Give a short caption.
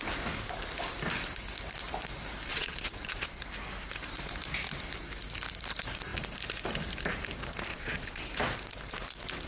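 Thin nail-art transfer foil crinkling as it is handled and pressed onto a gel-coated fingernail with the fingertip, a rapid, irregular run of small crackles.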